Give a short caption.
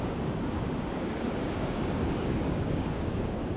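Ocean surf breaking and washing up a sandy beach.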